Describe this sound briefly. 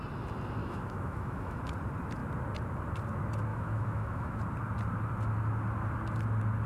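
A steady rumble of motor-vehicle noise.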